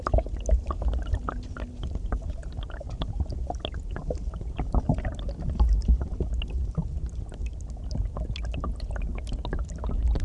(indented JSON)
{
  "title": "Utena, Lithuania, ice study",
  "date": "2021-02-19 16:10:00",
  "description": "Tiny ice on a small river. Multichannel recording: omni, geophone, contact mics.",
  "latitude": "55.52",
  "longitude": "25.59",
  "altitude": "100",
  "timezone": "Europe/Vilnius"
}